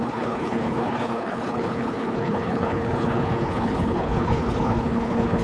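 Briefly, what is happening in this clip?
Fire trucks' diesel engines running steadily at high idle, a constant engine hum.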